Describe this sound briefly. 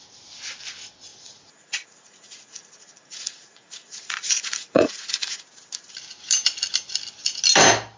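Metal parts of an old bolt cutter handled and set down on a bench, with a few sharp clanks.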